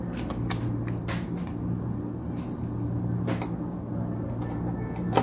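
Small plastic clicks and taps from multimeter test probes and wires being handled against a circuit board, a few scattered knocks with the loudest near the end, over a steady low hum.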